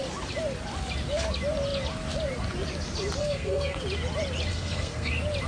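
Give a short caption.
Outdoor birdsong.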